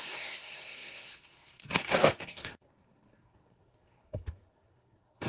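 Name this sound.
household gadgets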